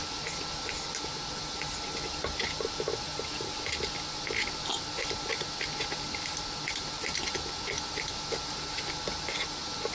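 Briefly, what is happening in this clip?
Knife cutting pork back fat into cubes on a plastic cutting board: irregular sharp taps of the blade striking the board, over a steady background hum.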